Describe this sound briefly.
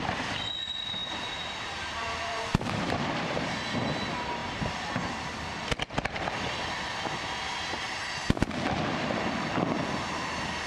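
Aerial fireworks display.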